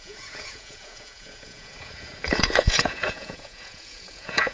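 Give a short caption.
Scattered clicks and knocks from a spinning rod and reel being handled while playing a hooked wels catfish, over a steady hiss.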